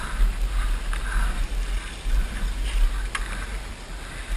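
Low, steady rumble of wind buffeting a helmet-mounted camera's microphone while a mountain bike rolls over a dirt track, with faint scattered noise and a single sharp click about three seconds in.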